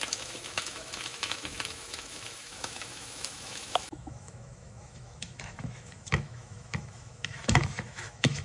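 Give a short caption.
Kitchen cooking sounds: scattered clicks and knocks of utensils and dishes.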